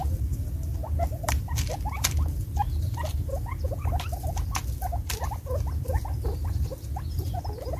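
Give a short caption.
Francolins pecking at food in a plastic bottle feeder: a steady, irregular patter of beak taps and small clicks, over a low steady rumble.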